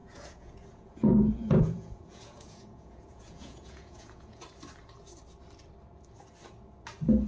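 Rubber-soled Puma MAPF1 Zenonspeed sneakers knocking down onto a wooden surface: two dull thumps in quick succession about a second in, and two more near the end. Soft rubbing and handling noise comes in between.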